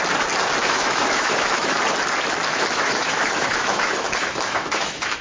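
A large crowd applauding, many hands clapping at once; the applause dies away near the end.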